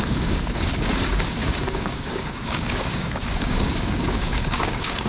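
Mountain bike riding down a wet, muddy woodland trail: a steady rumble of wind buffeting the camera's microphone and tyres rolling over the dirt, with a few sharp knocks as the bike clatters over bumps.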